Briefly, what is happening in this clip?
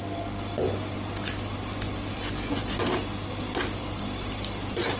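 Homemade glue-and-shaving-foam slime squelching as fingers knead and poke it in a bowl, with the blue detergent activator just poured on.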